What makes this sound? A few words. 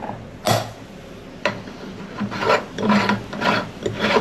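moka pot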